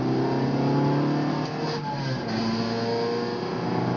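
A Honda Civic's 1.3-litre twin-carburettor four-cylinder engine pulling hard under throttle, heard from inside the cabin. The engine note climbs steadily, breaks briefly about two and a half seconds in, then climbs again.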